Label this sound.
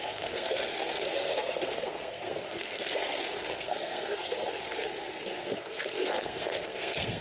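water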